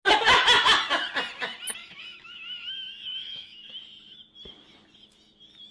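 Hysterical laughter: a loud burst of rapid cackles that trails off into a long, high, wavering squeal, fading over several seconds.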